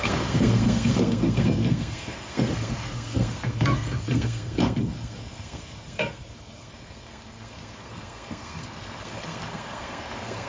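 Cabbage stir-frying in an iron wok: sizzling while a metal ladle scrapes and knocks against the wok, with several sharp clangs. The stirring stops about six and a half seconds in, leaving a quieter steady sizzle.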